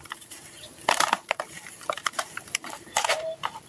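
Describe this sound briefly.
A moulded block of dry, crunchy red sand being crumbled by hand, giving a run of irregular crisp crackles as it breaks apart, with loose sand pouring into a plastic tub.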